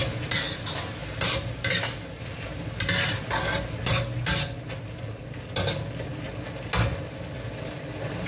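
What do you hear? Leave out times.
Beef and wood ear mushrooms sizzling in a stainless steel wok, with a metal ladle clanking and scraping against the wok in spells of stirring, quieter stretches of plain sizzling between.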